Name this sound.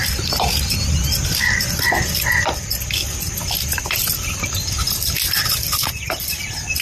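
kitchen utensils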